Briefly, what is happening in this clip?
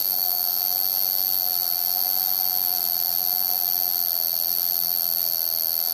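Vulcain Cricket mechanical alarm wristwatch ringing: its hammer buzzes against the caseback membrane in a loud, steady, high-pitched drone.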